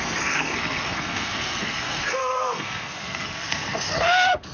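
Tsunami wave breaking over a rocky shore and surging inland: a loud, continuous rush of churning water. A person shouts twice over it, about two seconds in and louder near the end.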